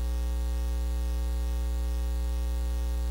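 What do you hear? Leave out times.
Steady electrical hum with a faint hiss: a low mains-type buzz with evenly spaced overtones, unchanging throughout. It is the noise floor of a silent film transfer, with no sound from the boats or water.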